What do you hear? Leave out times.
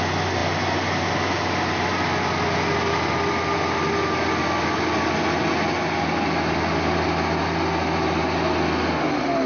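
Caterpillar D6G crawler bulldozer's diesel engine running steadily under load as it works.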